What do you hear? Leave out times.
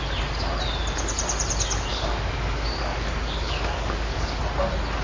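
Small birds chirping over a steady rain-like hiss: many short rising and falling chirps.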